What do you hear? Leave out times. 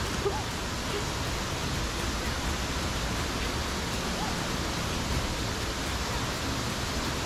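Steady rushing of a waterfall pouring into its plunge pool, with a few brief faint high notes over it.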